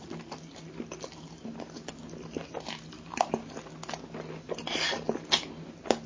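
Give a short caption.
Close-miked chewing of cream-sauced fettuccine and crisp fried bacon: wet, sticky mouth sounds with many irregular crunchy clicks. Now and then a plastic spoon and a steel fork scrape and tap on a wooden plate.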